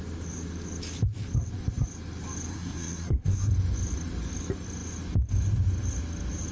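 Large subwoofer sound system with 18-inch bass boxes playing deep, throbbing bass during a sound check, the low end pulsing in a repeating pattern and cutting out briefly about every two seconds.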